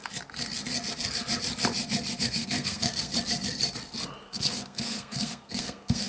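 A wire brush scrubbing rust and crud off a cast brake caliper in quick back-and-forth strokes, several a second, with short breaks about four and a half and six seconds in.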